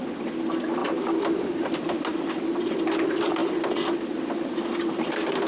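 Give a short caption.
Sailboat cabin in a storm.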